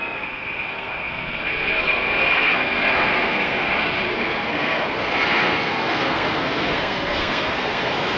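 Four-engine Boeing 747-400 jet passing low overhead on its climb-out after takeoff: its engines running at takeoff thrust with a high whine that slowly falls in pitch. The noise swells about one and a half seconds in as it comes overhead.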